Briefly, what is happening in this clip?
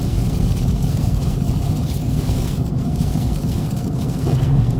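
Steady low rumble of a vehicle's engine and tyres while driving at speed.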